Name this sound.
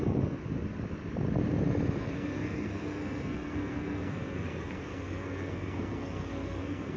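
excavator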